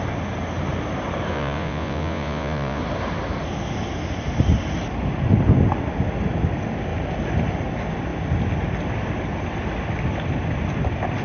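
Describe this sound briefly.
Floodwater rushing in a street, a steady noisy wash.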